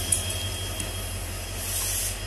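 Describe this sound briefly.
An EMD WDP-4D diesel-electric locomotive's 16-cylinder two-stroke engine passing close with a deep pulsing rumble.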